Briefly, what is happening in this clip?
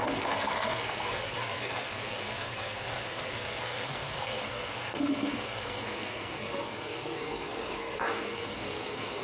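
Crane Atlas toilet flushing.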